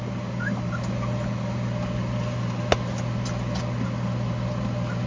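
Steady hum of an electric fan running beside a litter of young puppies, with a few faint puppy squeaks about half a second in and one sharp click around the middle.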